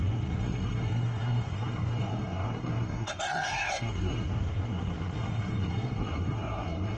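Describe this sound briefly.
Steady low engine and road rumble heard from inside a moving bus.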